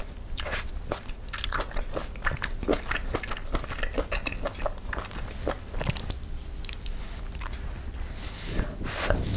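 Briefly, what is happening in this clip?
Close-miked crunchy chewing and biting of spicy braised seafood with crisp bean sprouts, many short crisp crunches throughout.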